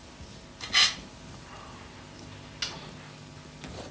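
A brief clink of cutlery on china at a dinner table about a second in, and a fainter one near the three-second mark, over a low steady hum.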